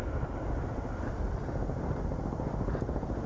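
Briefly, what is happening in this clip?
Jet engine noise from a MiG-31's twin turbofans as the aircraft passes.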